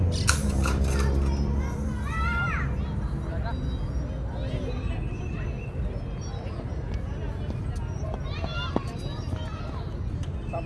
Parque Micaela Bastidas - playground on a sunday afternoon in wintertime
Children and families play in a playground on a brisk, partly cloudy Sunday afternoon in winter. On one side, kids line up to slide down a zip line, their parents running after them. On the other side, a typical playground. Recorded from a bench on the path, using a Sennheiser AMBEO VR (ambisonic) and rendered to binaural using KU100 HRTF.
Argentina